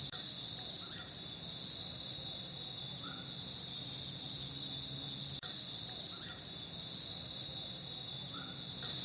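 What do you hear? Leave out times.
Tropical rainforest insect chorus: a steady, high-pitched drone of insects.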